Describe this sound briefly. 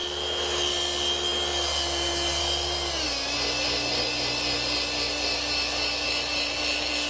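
Dual-action car polisher running continuously, its microfiber pad working compound over freshly sanded paint. It gives a steady whine whose pitch drops and comes back up several times.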